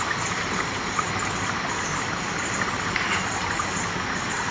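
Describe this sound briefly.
Steady, even rush of a flowing stream.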